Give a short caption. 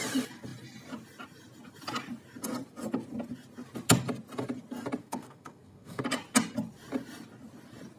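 Drill press with a Forstner bit boring into a plywood disc held in a jig.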